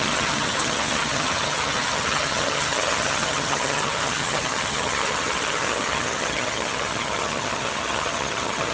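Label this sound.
creek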